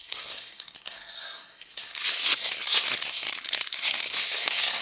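Clear plastic bag of marshmallows crinkling as it is handled and opened, quieter at first and louder and more continuous from about two seconds in.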